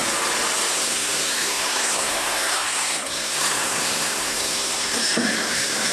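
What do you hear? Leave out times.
Garden hose spray wand jetting water onto the riveted metal floor of a boat: a steady hiss of spray splashing on the deck.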